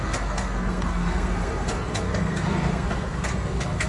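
A motor vehicle's engine running close by in street traffic: a steady low hum that swells in the middle and fades near the end, with scattered light clicks over it.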